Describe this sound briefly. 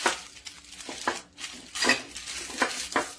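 Packaging being handled: plastic bags rustling and crinkling and a cardboard box being opened, broken by sharp clicks and knocks of small items set down on a hard table, with a few short pauses.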